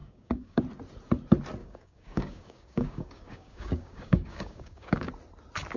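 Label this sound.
footsteps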